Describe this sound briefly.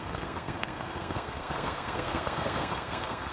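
Blackboxx Nova-Fontäne No. 3, a 30 mm cylinder fountain, burning with a steady hiss as it sprays gold glitter and red stars.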